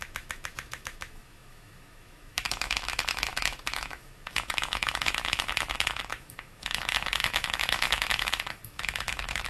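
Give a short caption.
Fast typing on an Owlabs Link65 mechanical keyboard with lubed Durock T1 Sunflower tactile switches on an aluminium plate with PCB foam and JTK Night Sakura keycaps.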